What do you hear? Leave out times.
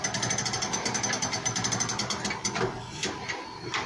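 Emperor grandfather clock being wound with its crank.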